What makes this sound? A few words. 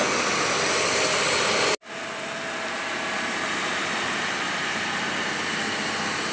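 excavator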